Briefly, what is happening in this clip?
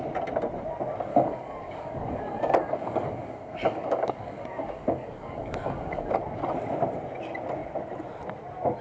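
Spider spinning amusement ride in motion, heard from on board: irregular knocks and clanks from the ride car over a steady running noise, with voices throughout.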